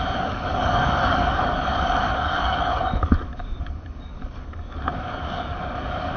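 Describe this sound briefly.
Wind rushing over the camera microphone in paraglider flight, with a steady whistling tone that wavers in strength.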